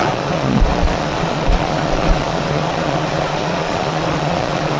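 Ventilation fan running steadily. A sharp click comes right at the start, then a few soft low thumps in the first couple of seconds.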